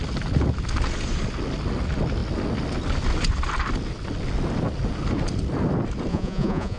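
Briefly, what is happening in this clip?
Commencal V4.2 downhill mountain bike descending a rough trail: wind buffets the camera microphone over a steady rush of tyres on dirt and rock, broken by frequent sharp clacks and knocks from the chain, suspension and wheels striking rocks and roots.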